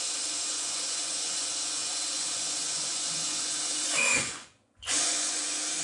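Hoto brushless cordless drill running steadily as it bores into a PC case's plastic front panel, with a fixed high motor whine. A little after four seconds in it briefly gets louder, stops for about half a second, then starts again and runs on.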